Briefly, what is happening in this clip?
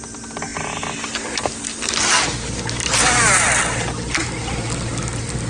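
Baitcasting reel being cranked, giving a zipper-like whirring that wavers in pitch.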